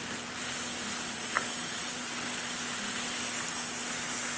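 Chickpeas in chutney sizzling in a frying pan on a high gas flame while they are stirred with a spatula, the heat drying off the last of the chutney's liquid. There is a single light click about one and a half seconds in.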